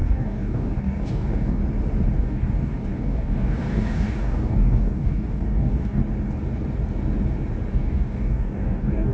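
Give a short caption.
Steady low road and tyre rumble inside the cabin of a moving BMW i4 M50, an electric car, so there is no engine note, on a wet road.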